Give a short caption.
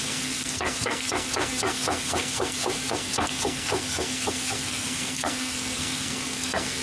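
Pork and vegetables sizzling steadily in a frying pan on low heat.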